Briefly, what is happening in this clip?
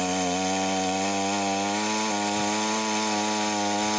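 Kingpark two-stroke petrol chainsaw running at high revs while cutting into a tree trunk and its branches. Its pitch dips and recovers as the chain loads up in the wood.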